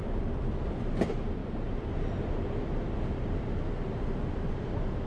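Steady low city-street rumble, with a single sharp knock about a second in.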